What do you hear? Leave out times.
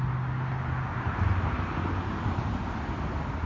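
Road traffic.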